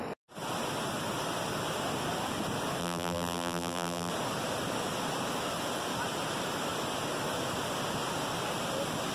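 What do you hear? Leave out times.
River rapids and small waterfalls rushing, a steady, even noise of falling water.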